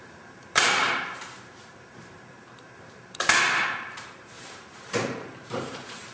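Staple gun firing twice, two sharp snaps about three seconds apart, driving staples through canvas into a wooden stretcher frame, followed by a few softer knocks near the end.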